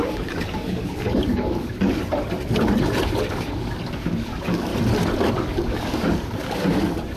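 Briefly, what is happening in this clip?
Water lapping and splashing against the hull of a small aluminium fishing boat, an uneven run of small slaps.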